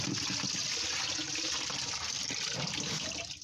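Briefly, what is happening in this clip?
Water splashing and pouring as a mesh fish net is swept through a water-filled tub and lifted out, water streaming off the net back into the tub.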